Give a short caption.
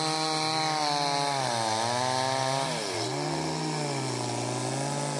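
Two-stroke chainsaw running at full throttle, ripping lengthwise through a log of very hard wood.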